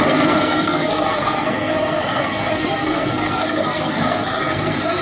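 Mahindra Novo 605 4x4 tractor's diesel engine running steadily as it pulls a seed drill through rice stubble.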